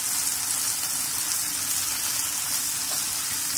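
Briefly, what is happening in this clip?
Kailan (Chinese broccoli) and garlic sizzling steadily in oil in a frying pan over high heat.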